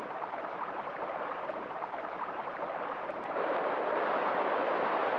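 River water rushing steadily, growing louder about three and a half seconds in as it becomes whitewater rapids pouring over and around boulders.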